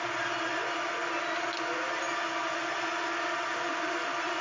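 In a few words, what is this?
machine hum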